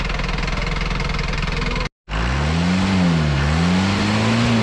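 Rebuilt Isuzu truck diesel engine idling with a fast, even clatter. After a brief break about two seconds in, it is revved up and let fall back twice.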